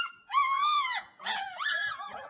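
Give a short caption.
Three-week-old Alaskan Malamute puppies whimpering and yipping: many high cries that rise and fall in pitch and overlap, with a few short lulls.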